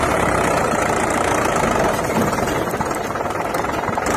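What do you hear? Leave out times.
JCB backhoe loader's diesel engine running steadily while the backhoe arm digs, its pitch rising and falling a little now and then as the hydraulics take load.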